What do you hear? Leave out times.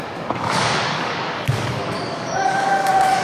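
Basketball bouncing on a hardwood court in a large sports hall, with a few sharp thuds from the ball over a steady echoing background of players' and spectators' voices.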